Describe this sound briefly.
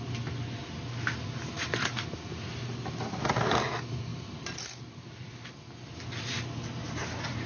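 Hands opening a duct-taped cardboard box among tissue paper: rustling, crinkling, taps and scrapes of cardboard and paper, with a few louder handling noises. A steady low hum runs underneath.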